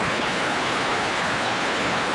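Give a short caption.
Steady outdoor ambient hiss, an even wash of background noise.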